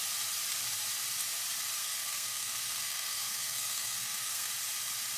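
Diced chicken sizzling steadily in a wok over a portable gas stove, the flame just turned down a fraction.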